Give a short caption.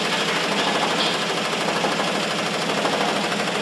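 Vibrating screen trial-running with no load: a steady mechanical rattle and hum of the shaking steel frame and wire-mesh deck on its coil springs.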